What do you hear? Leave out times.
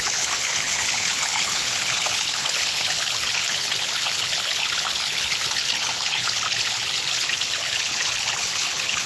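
Shallow forest stream trickling over rocks, a steady rush of running water.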